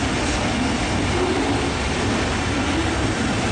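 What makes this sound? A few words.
freight train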